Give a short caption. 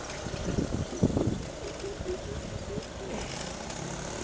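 Street traffic heard from a moving bicycle.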